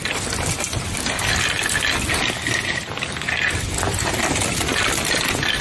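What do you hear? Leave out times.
Small wire shopping cart rattling and clattering continuously as it is pushed along asphalt, its wheels and basket knocking irregularly.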